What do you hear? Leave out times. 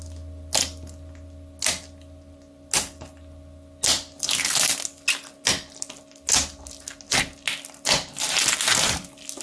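Thick crunchy slime studded with small beads being squeezed and kneaded by hand, giving sharp cracks and pops.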